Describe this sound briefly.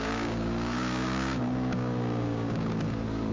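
Rally cars driving past at speed with their engines revving hard and changing pitch as they go by. There are several passes, each with a short burst of hiss as a car comes closest.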